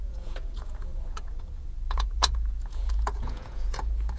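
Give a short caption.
Plastic cable management bar being fitted onto a keystone patch panel: a dozen or so sharp, scattered clicks and taps of plastic on the panel as it is pressed into place, over a steady low hum.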